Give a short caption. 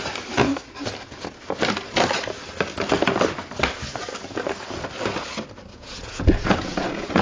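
Cardboard headset packaging being handled: box flaps and inserts opened, folded and shuffled, rustling and clattering.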